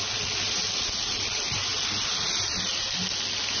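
Chicken pieces frying in hot oil with ginger-garlic paste, curry leaves and green chillies, a steady high-pitched sizzle as the chicken is sautéed.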